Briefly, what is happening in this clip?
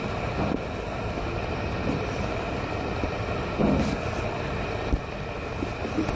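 Steady hum of road traffic.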